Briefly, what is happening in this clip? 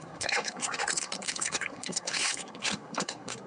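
Foil trading-card pack wrapper crinkling and tearing open, with the cards inside being handled.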